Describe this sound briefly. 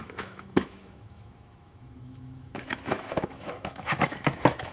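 Plastic VHS clamshell cases being handled on a wooden table.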